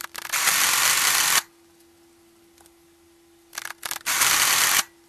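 Friden STW10 electromechanical calculator, twice: a few quick clicks of keys being pressed, then about a second of its motor and gearing running a multiplication cycle before stopping.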